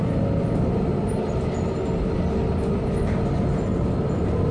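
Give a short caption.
Steady running noise of a moving road or rail vehicle heard from inside, with a constant hum and a fainter whine that rises and falls now and then.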